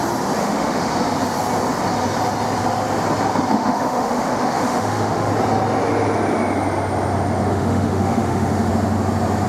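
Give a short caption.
Diesel trains at a station.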